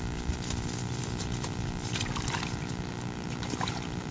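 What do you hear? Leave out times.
A steady low rumble, with scattered rustles and crackles from a cast net and a plastic sack being handled.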